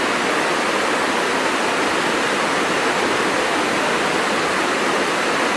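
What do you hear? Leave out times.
Waterfall cascading over rocks.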